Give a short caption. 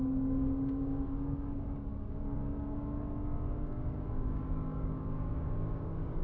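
Porsche Cayman 987's mid-mounted flat-six engine, heard from inside the cabin at speed on track. It pulls steadily.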